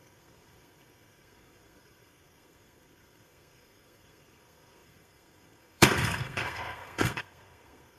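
A single loud .223 rifle shot about six seconds in, a sharp crack that rings on and fades. A second, shorter crack follows about a second later. The bullet is striking ballistic gel blocks.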